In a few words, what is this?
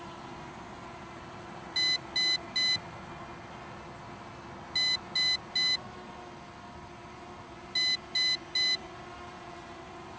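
drone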